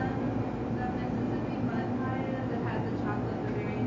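Indistinct background chatter of several voices over a steady low hum.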